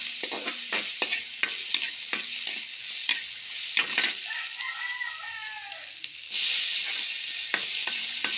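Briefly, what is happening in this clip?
Chopped garlic, shallots and tomato sizzling as they sauté in a pan, with a metal spatula repeatedly scraping and clicking against the pan as it stirs.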